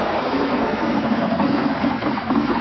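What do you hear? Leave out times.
Water in a barrel sloshing and swirling as a hand stirs it hard into a vortex.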